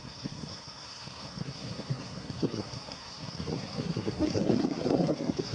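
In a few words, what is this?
rolling wheels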